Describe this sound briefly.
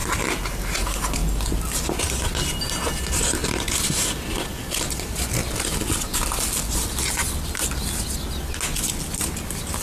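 Clear plastic packaging crinkling and rustling, with scattered sharp crackles and small taps, as a notebook and its fabric cover are handled, over a faint steady low hum.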